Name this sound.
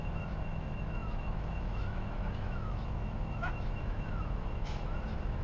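siren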